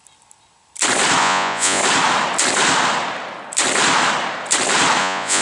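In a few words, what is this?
revolver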